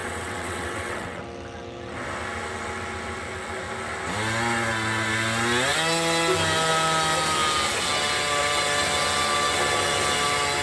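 Small engines on a radio-controlled scale model of the Spruce Goose flying boat, running. About four seconds in, one revs up, its pitch climbing over a second or two, then holding a steady higher note.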